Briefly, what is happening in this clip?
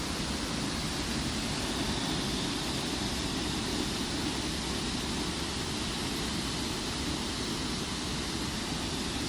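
Steady, unbroken rush of water falling at a large waterfall.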